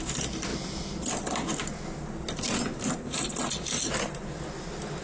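Light, irregular clicks and taps of small metal lighter parts being handled while a Dunhill Rollagas lighter is put back together, the sharpest click about three and a half seconds in.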